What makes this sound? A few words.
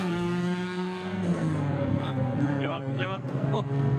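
car engine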